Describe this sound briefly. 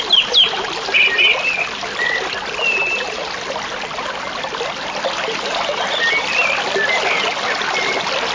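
Running water of a stream, a steady rushing hiss.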